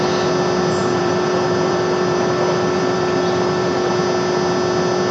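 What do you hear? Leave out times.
Steady electrical hum with a constant tone over a background hiss, the noise floor of the recording setup.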